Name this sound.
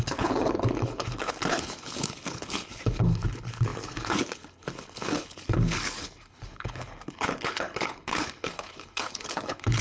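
card pack wrapper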